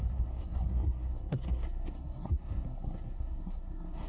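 A vehicle running on a rough road, with a steady low rumble and a few knocks and thumps. The loudest thump comes about two and a half seconds in.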